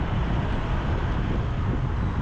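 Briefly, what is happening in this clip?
Steady road traffic noise: a continuous rumble that holds an even level throughout.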